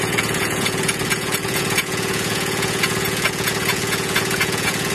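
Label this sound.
diesel engine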